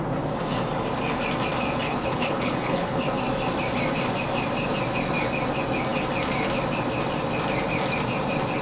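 Monarch engine lathe running under a heavy roughing cut on steel stock on power feed: a steady motor and gearbox hum. From about half a second in, a rapid run of high ticks from the tool cutting the steel comes in over it.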